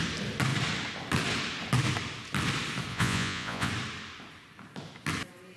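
Basketball dribbled on a hardwood gym floor, each bounce a sharp slap with an echoing tail, about three bounces every two seconds. The bounces grow faint a little after the middle, then come back loud near the end.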